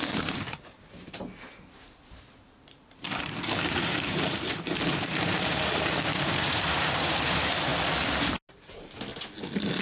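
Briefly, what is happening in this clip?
Model J50 tank locomotive running along the track: a steady mechanical whirr and rattle from its small electric motor and wheels. It breaks off sharply a few times and starts again.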